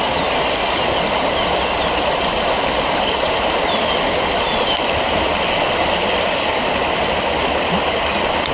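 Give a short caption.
Shallow river water running steadily over pebbles, an even gentle burble.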